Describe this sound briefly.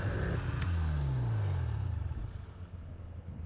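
Snowmobile engine running steadily under throttle, with wind rushing over the action camera's microphone.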